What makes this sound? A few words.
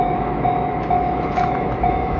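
crossing bell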